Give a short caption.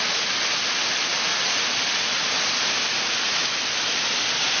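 Waterfall spilling over rock ledges into a pool: a steady, even hiss of falling water.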